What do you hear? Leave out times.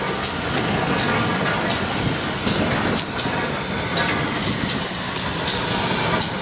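GWR 64xx pannier tank steam locomotive 6412 and its coaches rolling slowly past along the platform, wheels clicking irregularly over the rail joints. Wind rumbles on the microphone throughout.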